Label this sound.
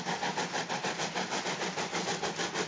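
steam locomotive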